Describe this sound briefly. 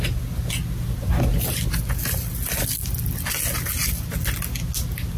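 Thin clear plastic crinkling and crackling as fingers handle and peel at it, in irregular sharp little crackles.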